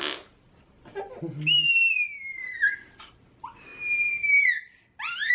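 A baby squealing with delight: three high-pitched squeals, each falling in pitch, starting about one and a half seconds in. Just before them, a short wet blowing raspberry against the baby's neck.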